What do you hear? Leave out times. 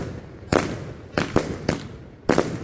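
A 'Pigs In A Blanket' 36-shot consumer firework cake firing its shots in a steady volley.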